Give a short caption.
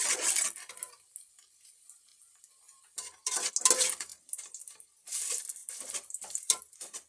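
Kitchen pots and utensils clattering and scraping, with splashes of water, coming in bursts with short pauses between them.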